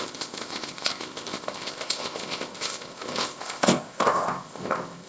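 Small plastic bag crinkling and rustling as it is handled, with irregular light clicks and taps as things are set down on a wooden table.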